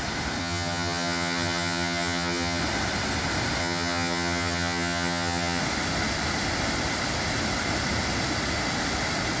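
A wide waterfall pouring over a rock ledge: a steady, even rush of falling water.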